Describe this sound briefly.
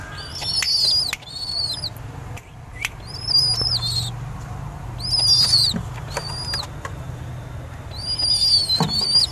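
Pigeons cooing.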